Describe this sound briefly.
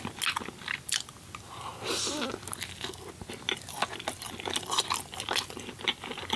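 A person chewing mouthfuls of a vegan curry burrito close to the microphone, with many small mouth clicks and smacks.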